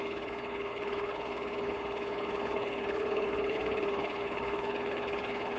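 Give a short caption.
A machine running steadily, giving a continuous drone with a strong hum.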